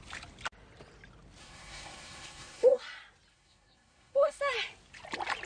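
Shallow stream water splashing and sloshing as someone wades and reaches into it by hand, in several short bursts. Short, sharp vocal exclamations break in around the middle and again just after, and are the loudest sounds.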